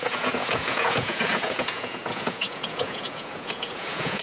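Plastic wiring-harness connectors and loose wires being handled and rustled, with scattered light clicks, then a sharp click near the end as a connector snaps into its socket.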